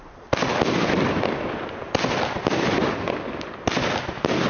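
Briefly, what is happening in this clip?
Argento Orchidee 13-shot gold firework battery firing.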